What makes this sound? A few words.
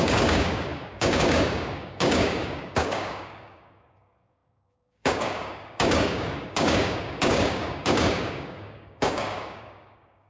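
rifle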